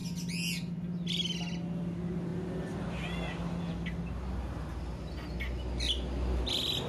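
Sooty-headed bulbul (kutilang) singing in short bursts of loud, arching whistled notes and a harsher burst near the end, mimicking the calls of an Asian pied starling (jalak suren). A steady low hum runs underneath.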